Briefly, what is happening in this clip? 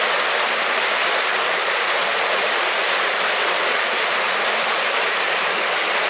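A stream running steadily, a broad, even rush of water at a trail crossing.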